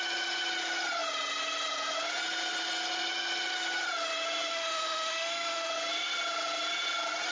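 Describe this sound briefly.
Electric drill running without a break, spinning a homemade hone inside the bore of an IZh Jupiter-4 motorcycle cylinder to grind it out.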